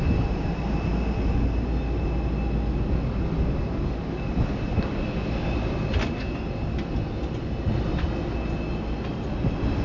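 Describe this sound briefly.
Steady whine and rumble of jet aircraft and ground equipment running on an airport apron, with several steady high tones over the rumble.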